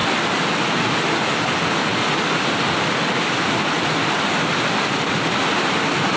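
Steady rushing of a river flowing over rocks.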